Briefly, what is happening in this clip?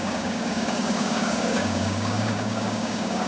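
A steady, low mechanical hum, like a running engine, with a deeper rumble that swells and fades several times.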